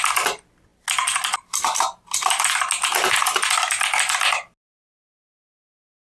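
Rapid typing on a computer keyboard, keys clicking in three quick runs with short pauses between, stopping a little over a second before the end.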